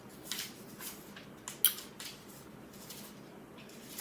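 Pages of a small paper booklet being handled and leafed through: a few soft rustles and clicks, with one sharper click a little before the middle, over quiet room tone.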